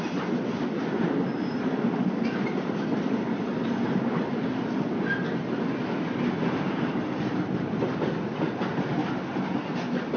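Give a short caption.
Freight train of container flat wagons carrying tank containers rolling steadily past, with the continuous rumble and clickety-clack of wagon wheels on the rails, growing slowly louder.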